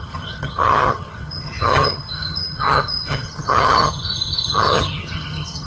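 A man breathing hard during burpees, short, heavy breaths about once a second. Birds chirp faintly in the background.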